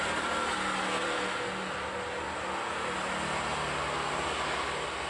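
A motor vehicle's engine, louder about half a second in, then easing off slowly.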